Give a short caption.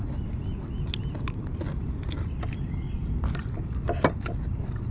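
People eating: chewing and biting food, with scattered sharp clicks and taps of a spoon against dishes, over a steady low outdoor rumble.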